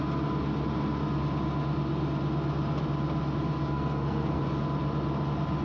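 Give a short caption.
Tractor engine running steadily at working speed while pulling a round baler through hay windrows, heard from the operator's seat, with a thin steady whine above the engine drone.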